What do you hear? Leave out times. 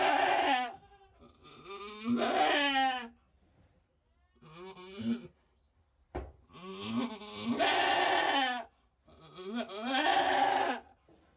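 Boer goat doe in labor bleating loudly as she pushes out a kid.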